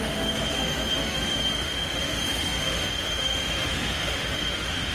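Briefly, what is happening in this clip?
Freight train of hopper wagons rolling slowly past, wheels clicking over rail joints.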